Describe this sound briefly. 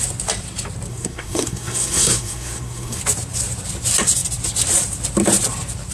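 Hands handling a rubber hose around an engine bay: scattered light clicks, taps and rubbing as the hose is routed along the intake manifold, over a steady low hum.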